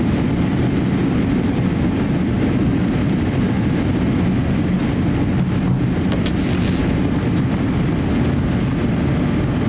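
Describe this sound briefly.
Steady low rumble and hum of a Boeing 787-8 at low engine power, heard inside the cabin as the airliner taxis onto the runway.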